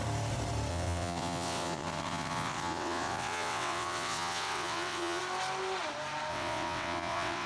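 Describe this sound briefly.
Drag-racing cars' engines running roughly on the starting line.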